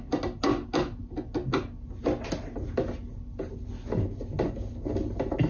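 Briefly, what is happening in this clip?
Screwdriver working short screws out of a sewing machine's plastic bottom plate, with the housing being handled.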